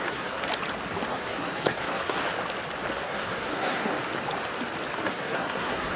Soundscapes > Nature
Sea waves on the rocks
Sea waves crashing against rocks. Recorded above a rock at medium range from the waves. Recorded with a Zoom H1 essential.
water, rocks, sea, coast, field-recording, waves, beach, nature, ocean